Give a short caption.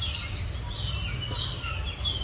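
Small songbirds singing fast, high-pitched phrases of rapidly repeated notes in bursts.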